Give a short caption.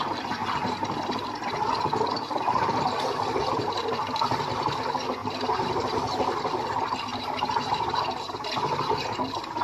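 SodaStream carbonator injecting CO2 into a bottle of plain water.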